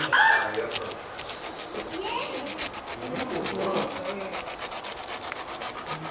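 Kitchen knife sawing through pineapple rind on a wooden chopping board: a rapid, even run of rasping strokes.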